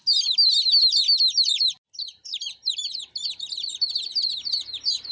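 Several domestic chicken chicks peeping in a basket: rapid, overlapping high-pitched falling peeps, several a second, with a brief break about one and a half seconds in.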